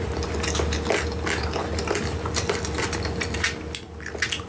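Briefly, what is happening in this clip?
Eating sounds: chewing and mouth sounds, with scattered short clicks of chopsticks and a spoon against a glass plate, over a steady low hum.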